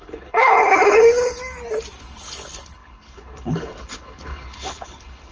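Brindle boxer dog giving a drawn-out, wavering howl-like call lasting about a second and a half, then a short lower call near four seconds in. It is his attention-seeking 'talking', demanding a share of tea.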